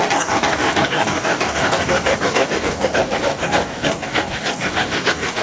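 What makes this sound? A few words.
butane torch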